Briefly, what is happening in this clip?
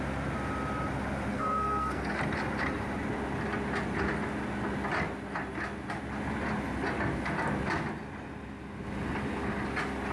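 Hydraulic crawler excavator running and travelling on its tracks.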